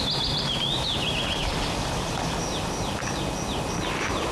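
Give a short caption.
Songbirds singing faintly over a low steady rumble.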